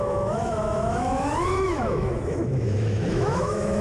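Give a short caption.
FPV quadcopter's electric motors and propellers whining, the pitch swooping up and down constantly as the throttle changes, over a low rushing noise.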